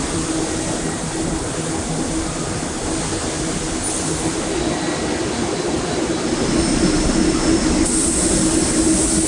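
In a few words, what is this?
factory machinery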